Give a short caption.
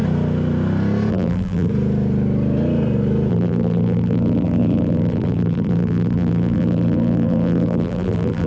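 Can-Am ATV engine revving hard and unevenly as the quad wades through a deep, muddy clay water hole, the pitch rising and falling with the throttle.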